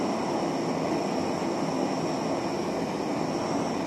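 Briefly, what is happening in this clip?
Handheld gas blowtorch flame hissing steadily as it melts candle wax in a metal mould.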